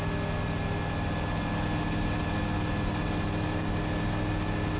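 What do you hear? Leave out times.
Light aircraft's engine and propeller droning steadily, heard from inside the cockpit in flight.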